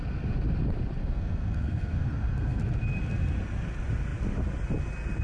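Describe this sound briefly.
Wind buffeting the microphone over the low running of 4x4 engines coming up the lane.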